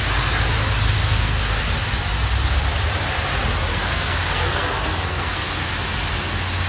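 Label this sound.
rain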